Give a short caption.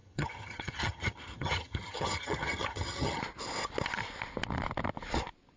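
Close handling noise from a hand and jacket sleeve rubbing and knocking against the mounted action camera.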